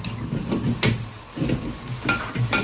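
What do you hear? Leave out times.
A metal ladle clanking and scraping against a carbon-steel wok in quick, irregular strikes as fried rice is stir-fried and tossed, over the low rumble of the gas burner.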